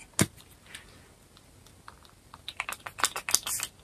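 Small pump-action setting-spray bottle spritzed in a quick run of short, hissy sprays and pump clicks, starting about two and a half seconds in.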